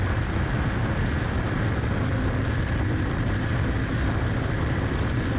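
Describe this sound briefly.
Onboard sound of a small clone-engine racing car running at race speed: a loud, steady engine drone at an even pitch, with rushing noise over it.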